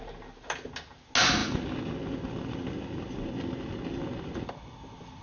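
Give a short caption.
A metal ladle clinks against a glass bowl as boiled eggs are lowered into ice water, with small knocks and splashes.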